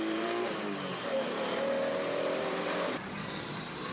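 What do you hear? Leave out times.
Straight-piped, naturally aspirated Mitsubishi 3000GT V6, with no pre-cats or resonators, accelerating hard.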